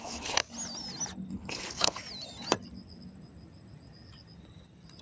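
Handling noise from the fishing pole and line: rustling and three sharp clicks in the first three seconds, with a faint wavering whistle twice. After that there is only a faint steady high tone.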